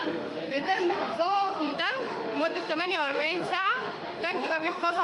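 A woman speaking Arabic in continuous speech, with the chatter of a busy indoor hall behind her.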